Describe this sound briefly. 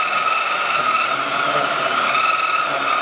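Portable band saw (portaband) cutting through the metal sleeve of a leaf-spring bushing.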